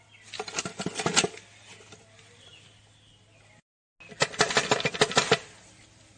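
Rapid metallic clicking and clattering of the Ertiga manual gearbox's steel gear shafts and selector forks being worked down into the case. It comes in two bursts of about a second each.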